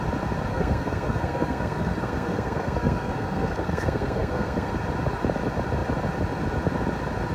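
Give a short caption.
Steady hum of a parked vehicle heard from inside its cabin: the engine idling and the blower fan running.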